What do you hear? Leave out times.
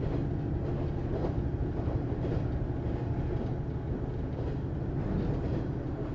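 JR East KiHa 110 diesel railcar's DMF14HZA engine pulling the train, heard from a seat inside the car.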